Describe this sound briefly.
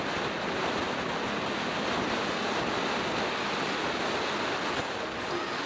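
Steady rushing wind noise on the microphone of a camera moving along a road, mixed with road and traffic noise.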